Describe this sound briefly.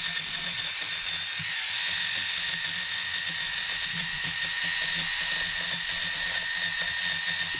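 Corded electric drill spinning a sanding disc against weathered stump wood: a steady high motor whine with the rasp of the abrasive on the wood.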